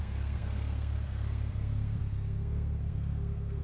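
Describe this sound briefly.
A modified turbocharged car's engine idling steadily.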